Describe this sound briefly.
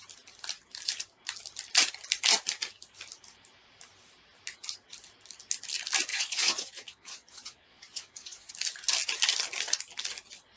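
Foil wrappers of 2021 Panini Select baseball card packs being torn open and crinkled, one pack after another.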